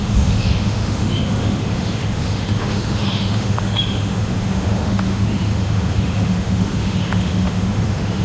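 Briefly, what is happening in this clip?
Small birds chirping faintly and on and off, in short high calls, over a steady low background rumble.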